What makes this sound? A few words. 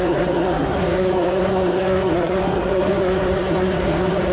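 loader engine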